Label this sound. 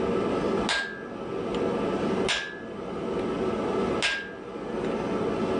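hammer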